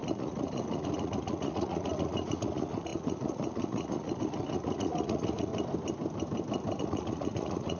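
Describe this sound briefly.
Engine of a sugarcane juice machine running steadily with a fast, even beat while stalks are crushed between its steel rollers.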